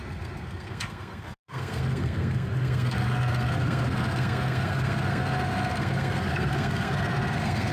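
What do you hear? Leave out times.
Engine of a moving vehicle heard from inside while riding, a steady low hum with road noise.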